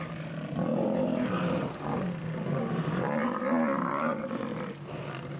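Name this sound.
lion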